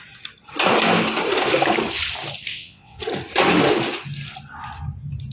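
Water rushing and splashing in bursts: a long one about half a second in lasting some two seconds, then shorter ones.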